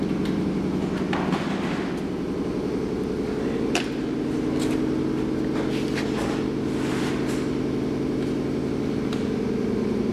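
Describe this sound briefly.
A steady mechanical drone from a running machine, an even stack of low pitched tones that holds throughout, with several sharp knocks or clanks on top of it.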